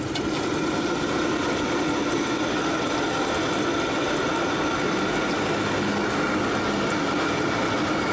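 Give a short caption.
Gas wok burner running with a steady roar under the wok, with an egg frying in hot oil in the wok.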